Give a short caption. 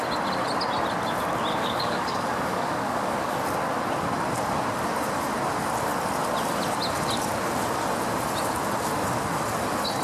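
Scattered short, high chirps and twittering from small birds over a steady background hum.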